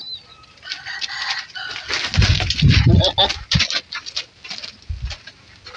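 Small birds chirping, with a burst of low knocking and rustling from about one and a half to three seconds in.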